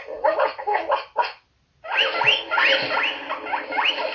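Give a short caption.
Recorded pet sounds from a children's sound book's small speaker, one clip after another: a run of rapid calls.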